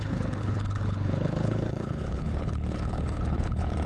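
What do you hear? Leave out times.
Predator 212 cc single-cylinder four-stroke pull-start engine on a mini monster truck go-kart, running loud and steady just after being started.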